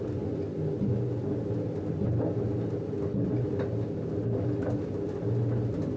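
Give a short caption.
LG F10A8HDS5 front-loading washing machine's direct-drive motor turning the drum through a wash tumble of wet denim.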